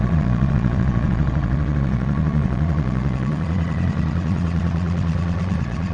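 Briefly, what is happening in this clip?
Samsung front-loading washing machine running in its prewash spin with an unbalanced load.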